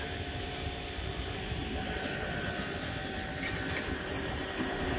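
Steady low rumble of outdoor street background noise, with a faint steady hum and a few light ticks.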